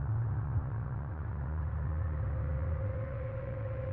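A loud, steady low drone from a dark cinematic soundtrack, with a thin steady tone coming in about halfway through.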